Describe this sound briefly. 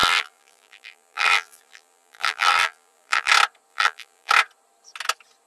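A screwdriver clicking and scraping against the metal body of a 1954 VW Beetle. It comes as dozens of short, irregular strokes, sometimes several in quick succession, with a faint steady hum underneath.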